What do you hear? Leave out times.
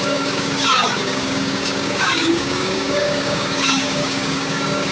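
Engine-driven grass chopper running steadily while leafy branches are fed into it.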